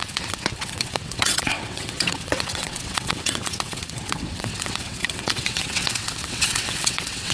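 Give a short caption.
Chicken drumsticks sizzling on a wire grill rack over a wood campfire, with frequent sharp crackles and pops from the burning wood.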